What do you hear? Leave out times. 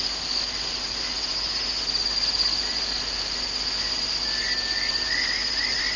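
Night insect chorus: a continuous high-pitched cricket trill.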